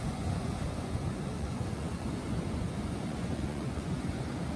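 Wind rumbling and buffeting on the microphone over the steady wash of ocean surf.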